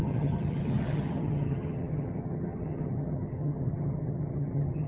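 Steady low engine and road rumble inside a moving car's cabin at low speed.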